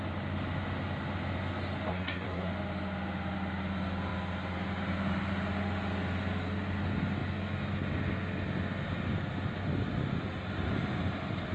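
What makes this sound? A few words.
excavator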